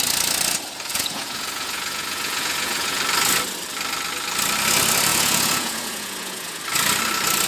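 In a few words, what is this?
tractor engine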